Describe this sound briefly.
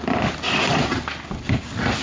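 Cardboard packaging being handled in a long shipping box: irregular rustling and scraping with several knocks.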